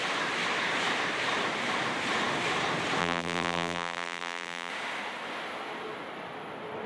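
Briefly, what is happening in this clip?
Tokaido Shinkansen bullet trains passing through the station at speed.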